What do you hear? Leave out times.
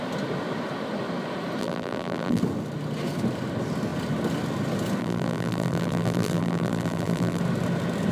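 Boeing 737-800 on the landing rollout, heard from the cockpit: a steady roar of engines, airflow and wheels on the runway.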